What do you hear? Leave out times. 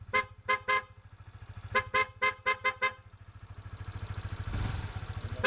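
Newly installed PIAA OTO-style aftermarket horn on a Honda CBR150R sounding a series of short, loud toots in three bursts, about a dozen in all, over the motorcycle's engine idling.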